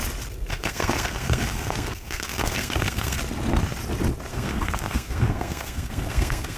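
Reformed gym chalk being squeezed and crushed by hand, clumps of powder crumbling with irregular soft crunches and crackles, and a sharper crack near the end.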